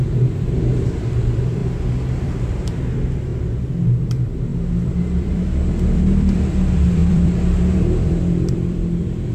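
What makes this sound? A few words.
rumble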